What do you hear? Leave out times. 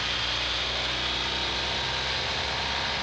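BMW R1250 GS Adventure's boxer-twin engine running steadily while riding, mixed with wind noise, its pitch shifting now and then.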